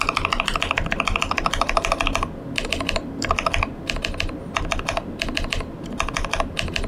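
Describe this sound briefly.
Zealios V2 tactile mechanical keyboard switch pressed repeatedly under a keycap by one finger.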